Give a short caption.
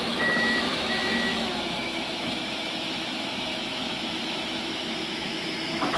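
Heavy demolition machinery running steadily.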